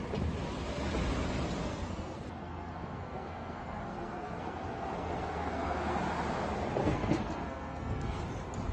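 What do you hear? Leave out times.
Red VIA city transit buses and street traffic passing on a downtown street.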